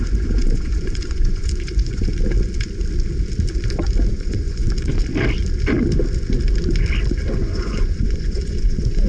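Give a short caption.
Underwater ambience picked up through a diving camera's housing: a steady low rumble of moving water, with occasional sharp clicks.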